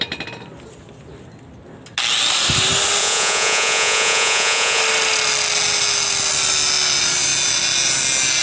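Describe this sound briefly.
Metal clinks and knocks as a cutting disc is fitted to an angle grinder.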